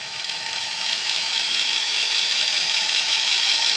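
Electric drill running at its lowest trigger speed, spinning the shaft of an electric motor used as a homemade AC generator. The sound builds over the first second or so, then holds steady with a thin, even whine.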